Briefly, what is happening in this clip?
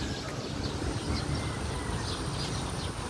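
Outdoor ambience: a steady low rumble, with faint scattered high chirps of birds.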